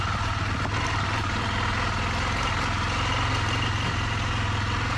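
Yamaha XT600E's single-cylinder four-stroke engine running steadily, with no revving up or down.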